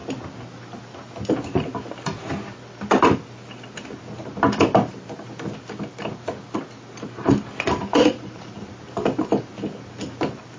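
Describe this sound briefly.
Wooden handscrew clamp being handled against glued-up hardwood boards.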